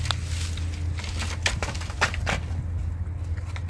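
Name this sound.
wind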